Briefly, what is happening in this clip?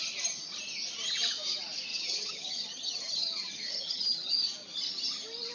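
Flock of rainbow lorikeets screeching and chattering continuously, a dense high-pitched din.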